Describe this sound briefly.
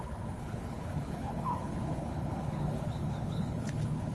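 Wading through a shallow muddy pond: water sloshing and swishing around the legs.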